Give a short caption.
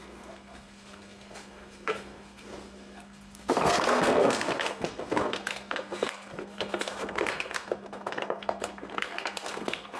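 A dog chewing and crushing an empty plastic bottle.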